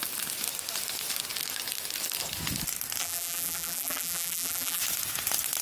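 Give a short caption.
Dry grass and brush burning, with a steady crackle of many small sharp pops over a hiss.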